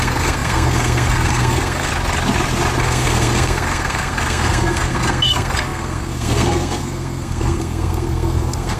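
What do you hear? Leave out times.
Crushed ballast stone pouring and clattering out of a tipping tractor trolley, a dense rattle of stones.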